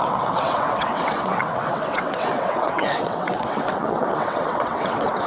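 Steady outdoor noise picked up by a police body-worn camera's microphone as the wearer walks, with a few soft clicks.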